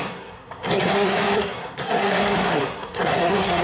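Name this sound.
sewing machine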